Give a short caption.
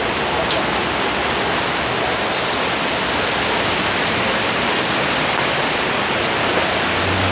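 Wet city street ambience: a steady hiss of rain and traffic on wet roads.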